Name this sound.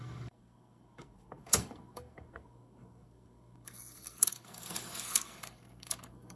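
oven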